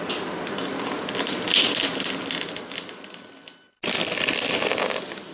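Guinness stout foaming in a bowl, a crackling fizz of bursting bubbles. It comes twice, each time starting suddenly and fading away.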